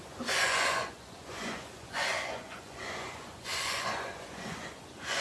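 A woman's faint, heavy breathing from exertion mid-exercise, a short breath about every second.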